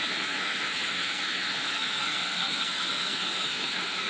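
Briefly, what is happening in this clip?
Sawmill log saw running steadily with a high, hissing machine noise as the log carriage works.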